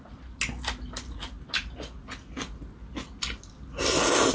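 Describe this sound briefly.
Close-miked eating of seafood jjamppong noodles: wet chewing with many small mouth clicks, and noodles slurped in several times.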